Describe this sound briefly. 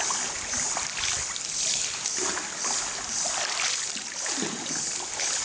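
Water splashing and trickling around a bamboo raft being poled through a still pool, with irregular small splashes.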